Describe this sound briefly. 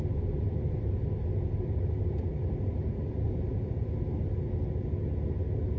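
Steady low rumble of a car driving at low speed, heard from inside the cabin: engine hum and tyre noise on the road, unchanging throughout.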